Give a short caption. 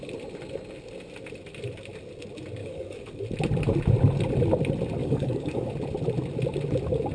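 A diver's scuba regulator exhaust bubbles heard underwater.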